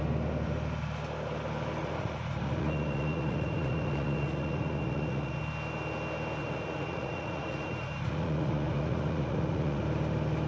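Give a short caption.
Tractor engine running steadily at a constant speed, a deep even hum heard from inside the cab.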